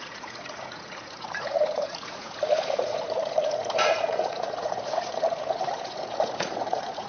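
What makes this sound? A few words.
water pouring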